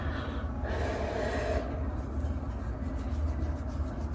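Fingernails scratching and picking at a flaky scalp through the hair, as faint quick scratchy strokes. A short breathy rush comes about a second in, over a low steady hum.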